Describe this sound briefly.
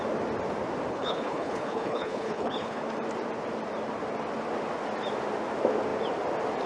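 Bamboo leaves and stems rustling in the wind as a steady, even rush.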